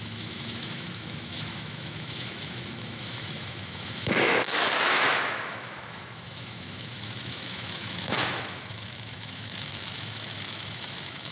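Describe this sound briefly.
Black Cat 100 Foot Fountain firework spraying sparks with a steady hiss and crackle.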